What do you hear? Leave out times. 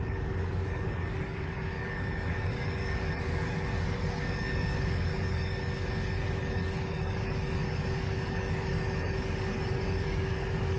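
Helicopter cabin noise heard from inside: the engine and rotor make a steady low drone, with a few held tones over it and a faint high whine.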